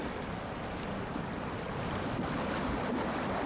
Pedras da Ponta Norte da praia da Lagoinha, Ubatuba - SP, 11680-000, Brasil - Praia da Lagoinha - Pedras da Ponta Norte
Recording performed on the stones of the northern tip of Lagoinha beach. Near the mouth of the river Lagoinha and the beginning of the trail to the beach of Bonete. A TASCAM DR 05 digital recorder was used. Cloudy day with high tide.